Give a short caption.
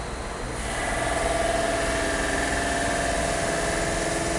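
Park Voyager CNC bridge saw's spinning diamond blade with its water spray running.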